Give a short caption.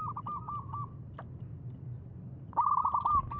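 Zebra dove (perkutut) cooing.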